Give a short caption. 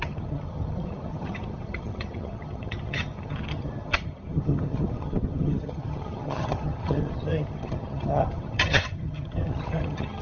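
Scattered knocks and clanks from hands and a metal bar working at a jacked-up boat trailer, over a steady low rumble of wind on the microphone.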